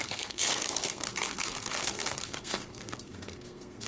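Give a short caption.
Foil trading-card packs being torn open and crinkled by hand.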